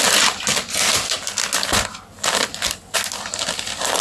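Rustling of folded cotton sarees and paper number cards as they are handled and moved, with one sharp tap about two seconds in.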